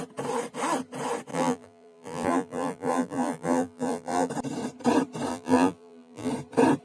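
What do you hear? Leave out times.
Hand coping saw cutting thin plywood.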